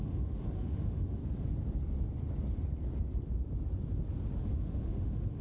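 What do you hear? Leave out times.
Airflow buffeting the microphone of a camera mounted on a hang glider's wing in flight: a steady, low rushing rumble.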